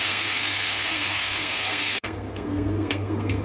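Pressure cooker whistle letting off a loud, steady hiss of steam for about two seconds, which cuts off suddenly: the cooker is at full pressure while cooking mutton. After that come faint clicks.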